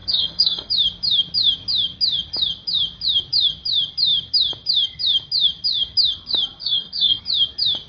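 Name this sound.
prinia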